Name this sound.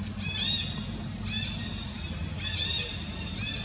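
animal call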